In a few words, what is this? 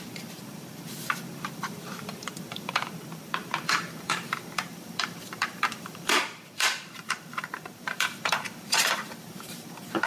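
plastic housing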